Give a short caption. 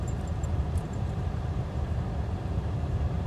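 Car keys jangling and clicking in the ignition of a 2003 Kia Spectra.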